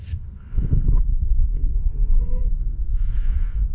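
A dog whining, crying to be let out, in faint thin rising whimpers. Under it, from under a second in, runs a louder low rumble with a knock, from the camera being handled.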